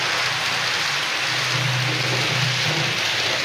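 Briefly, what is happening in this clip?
H0-scale model freight train of tank wagons running along the layout: a steady rushing rattle of metal wheels rolling on model rails, with a low hum that swells and fades several times.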